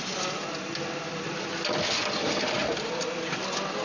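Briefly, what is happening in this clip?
Snowy branches and saplings scraping and snapping against the cab and windscreen of a homemade all-terrain vehicle as it pushes through an overgrown track, heard from inside the cab. It comes in several crackling bursts.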